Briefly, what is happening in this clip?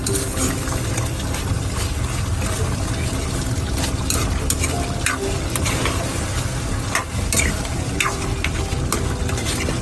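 Chicken pieces being stirred in a pan with a plastic spatula over a steady sizzle, the chicken cooking in its own released juices. The spatula knocks and scrapes against the pan in frequent short, sharp clicks at an irregular pace.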